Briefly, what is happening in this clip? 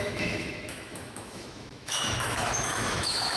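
Table tennis doubles rally: the celluloid-type ball clicking off rubber paddles and the table in quick exchanges.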